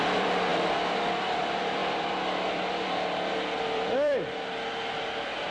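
A loud, steady whirring noise from a running motor or machine, holding level throughout, with a short rising-and-falling vocal sound about three and a half seconds in.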